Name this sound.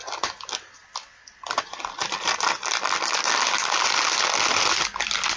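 snack wrapper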